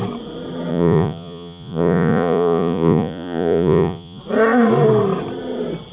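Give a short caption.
Lion roaring.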